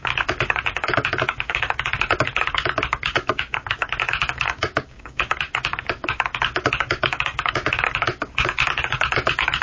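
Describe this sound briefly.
Monsgeek MG108W full-size mechanical keyboard, tape-modded, with lubed Akko Cream Yellow v3 Pro linear switches and SA profile keycaps, being typed on. A few short bursts of keystrokes.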